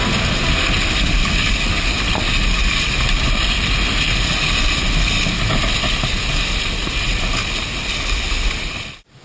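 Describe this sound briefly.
Wind rushing over the microphone and skis sliding on a groomed cross-country ski track during a fast downhill run.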